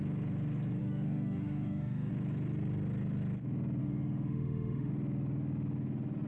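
Outrigger boat's engine running steadily and loudly, a constant low drone as the boat cruises.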